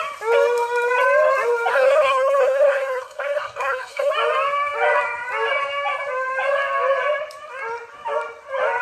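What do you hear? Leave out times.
A pack of beagles baying on a rabbit's track, several hounds' voices overlapping in a continuous chorus of drawn-out bawls.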